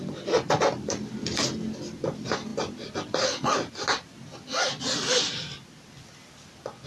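Pencil scratching as it traces around a paper pattern onto lining fabric: irregular short strokes and light taps, a brief pause about five and a half seconds in, then more scratching near the end.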